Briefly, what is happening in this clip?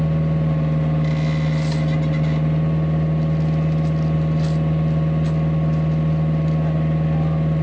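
Hitachi mini excavator's diesel engine idling with a steady low drone, with no revving. A few faint metallic clinks from the lifting chains being hooked to a concrete slab.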